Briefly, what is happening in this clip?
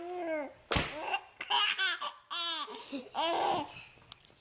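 Baby laughing in repeated bursts of high-pitched giggles, with a few sharp clicks in between.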